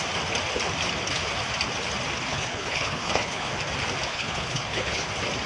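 Steady rain falling, an even hiss. The rain is mixed with small falling volcanic stones.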